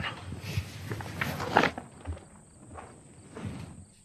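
Footsteps: a quick run of several steps in the first two seconds, then a few slower, spaced-out ones.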